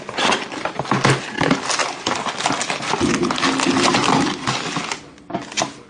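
Foil-wrapped trading-card packs crinkling and rustling as they are pulled out of a cardboard hobby box and stacked, with many sharp little clicks and taps.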